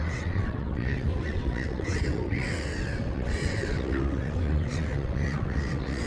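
Birds calling around the pond: a run of short, harsh, caw-like calls repeated throughout, over a steady low background rumble.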